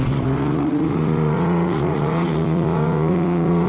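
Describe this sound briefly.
Very loud swapped 2nd-gen Cummins 5.9 L inline-six turbo diesel in a pickup truck, revving hard under load as the truck pulls away and turns, its pitch climbing and dropping several times.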